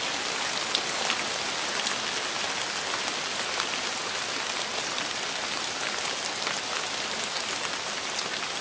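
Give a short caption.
Steady rain falling on a surface: an even hiss sprinkled with many small, sharp drop ticks.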